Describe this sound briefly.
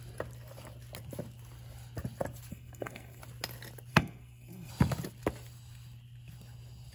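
Metal gear housing of a Graco 7900 airless paint sprayer being handled and worked loose, giving scattered metal knocks and clunks.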